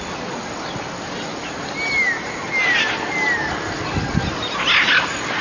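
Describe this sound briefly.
Several birds calling in a mix of short chirps, trills and a few low calls. Small runs of short downward-sliding chirps come back again and again.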